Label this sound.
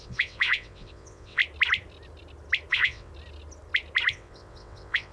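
quail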